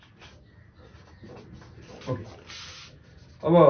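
Marker pen scratching across a whiteboard as equations are written, in short faint strokes with one longer, louder stroke shortly before the three-second mark.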